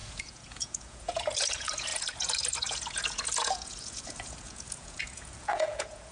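Water dripping and trickling in small, irregular drops, with short plinks.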